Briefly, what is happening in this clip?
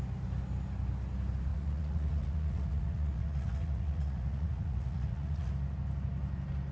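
Volvo double-decker bus with a Plaxton President body, heard from the upper deck while driving: a steady low engine and road rumble, with faint whines that rise and fall with its speed.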